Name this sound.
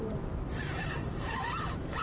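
fishing reel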